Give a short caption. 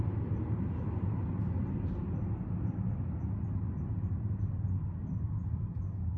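Funicular car running on its rails through a tunnel, heard from inside the car.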